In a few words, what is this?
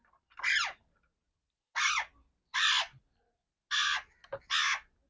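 parakeet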